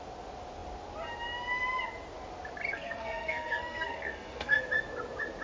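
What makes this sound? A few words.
eagle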